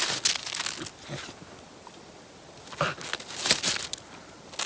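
Dog pawing and digging at hard-frozen crusted snow: irregular crunching and scraping, a flurry at the start, a lull, then more crunches from about three seconds in.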